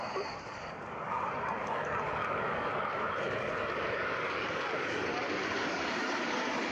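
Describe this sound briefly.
Formation of Aermacchi MB-339 jet trainers flying overhead.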